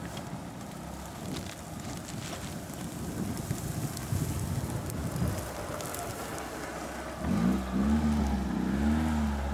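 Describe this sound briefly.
Suzuki Samurai 4x4 engine pulling at low speed through tall grass and brush, with vegetation rustling and crackling against the body and tyres.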